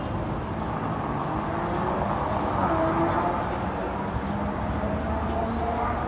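Market–Frankford Line elevated train approaching: a steady low rumble, with a faint whine near the middle.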